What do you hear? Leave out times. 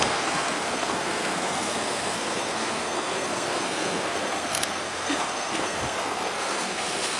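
Wind blowing on the microphone over a choppy sea, a steady gusting noise with the wash of waves beneath it.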